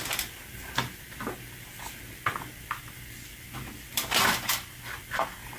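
Light clicks and taps of hands, wire leads and a soldering iron being handled on a small circuit board during soldering, with one louder sharp knock about four seconds in.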